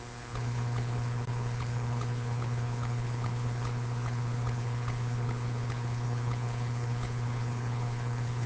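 Steady electrical hum in a Robinson R44 helicopter's cockpit with the engine not yet running. It gets louder about half a second in, and a faint tick repeats a little over twice a second.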